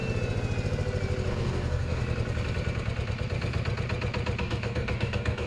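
Yanmar SS80 single-cylinder horizontal diesel engine running steadily and unloaded, with a regular, even firing beat.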